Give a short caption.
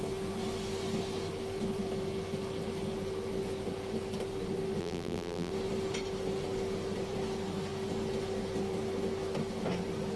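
Pork ribs sizzling in sauce in a nonstick wok, over a steady hum.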